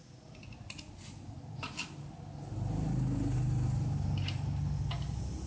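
Metal clicks and clinks of a wrench working the bolts of a D15 diesel engine's round crankshaft cover, a handful of separate taps. A low engine hum swells about two seconds in and is the loudest sound, then slowly fades.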